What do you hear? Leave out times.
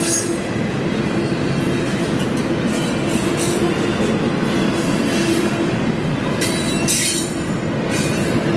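Intermodal freight train's double-stack well cars rolling past: a steady heavy rumble with wheels clicking over the rail, and several brief high-pitched wheel squeals.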